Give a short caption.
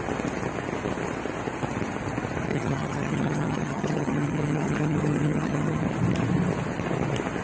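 Steady rushing of a brown floodwater torrent pouring down a street, mixed with falling rain.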